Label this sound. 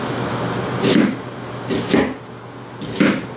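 knife chopping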